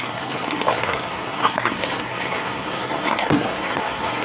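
Rain falling steadily, an even hiss with scattered sharp drips striking nearby surfaces, and one much louder sharp tap about three and a half seconds in.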